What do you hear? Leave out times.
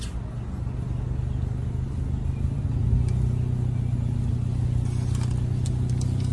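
A duck dabbling at the water's edge.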